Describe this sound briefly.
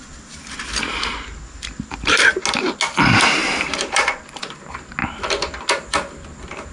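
Metal hand tools clinking and clicking against an engine's valve gear while rocker arm valve lash is being adjusted.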